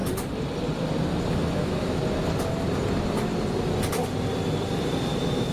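A 1994 TMC RTS transit bus under way, heard from inside the passenger cabin: the Detroit Diesel Series 50 engine and Allison transmission drone steadily, their pitch rising slowly as the bus gathers speed. A few sharp rattling clicks come and go, and a thin high whine comes in near the end.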